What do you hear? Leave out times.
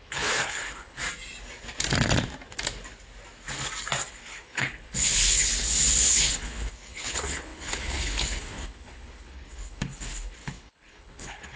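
Stiff crocodile-skin leather being rustled, flapped and slid by hand across a steel worktable.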